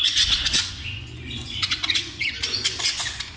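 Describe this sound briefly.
A group of jumbo budgerigars chattering and warbling: a dense, continuous stream of high chirps and squawks.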